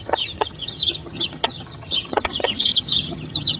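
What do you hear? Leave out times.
Appenzeller Spitzhauben hen and her chicks.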